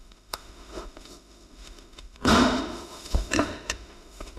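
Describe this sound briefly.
Handling noises of a tyre being worked back over its wheel rim by hand: scattered clicks and rubbing.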